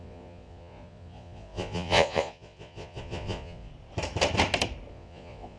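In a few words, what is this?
airsoft gun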